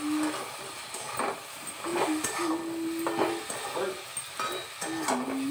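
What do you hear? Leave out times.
Chunks of pumpkin, brinjal, radish and tomato sizzling in oil in a steel kadai as they are stir-fried, with repeated scrapes and clinks of the spatula against the pan. A faint wavering low hum comes and goes behind it.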